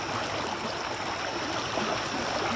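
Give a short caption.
Shallow water moving gently around a rock: a steady rushing hiss, with a steady high-pitched whine over it.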